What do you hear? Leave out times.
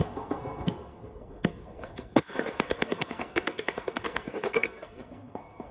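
Light knocks of a hand-held block tapped on freshly laid floor tiles to bed them into the adhesive: a few scattered knocks.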